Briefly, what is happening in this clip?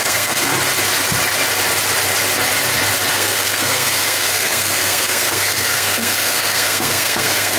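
Minced beef and freshly added chopped peppers sizzling steadily in a frying pan, with a wooden spoon scraping and tapping now and then as the mixture is stirred.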